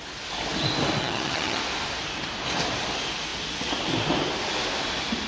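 Steady rushing and splashing of pool water churned by leaping bottlenose-type dolphins, with wind noise on the microphone.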